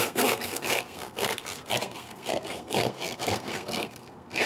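Long slicing knife sawing back and forth through the crisp, crackling skin of a rotisserie porchetta, each stroke a short crunch, several a second, with a last loud crunch near the end as the cut goes through.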